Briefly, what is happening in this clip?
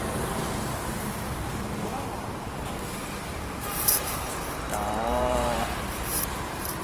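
Steady street traffic rumble.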